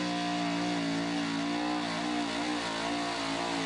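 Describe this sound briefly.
A modified 4x4 pulling truck, a 1970s Ford F-series pickup, running hard while it drags a weight-transfer sled.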